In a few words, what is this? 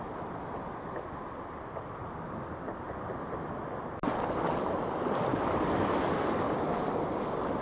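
surf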